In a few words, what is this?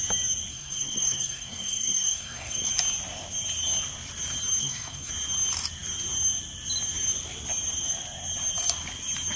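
insect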